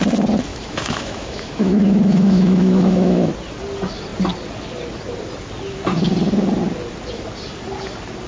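Kitten growling low over a mole it has caught: a short growl at the start, a long one of nearly two seconds about two seconds in, and another about six seconds in.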